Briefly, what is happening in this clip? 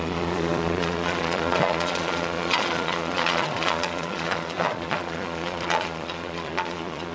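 A 25 hp TYM T25 compact tractor's diesel engine running steadily while driving a Baumalight MP348 PTO forestry mulcher, whose rotor chews through brush and small trees.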